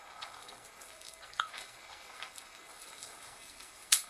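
Fingers mixing soft khichdi and picking at dum aloo on a plate: faint squishy sounds and small clicks, with one sharp click a little after four seconds in.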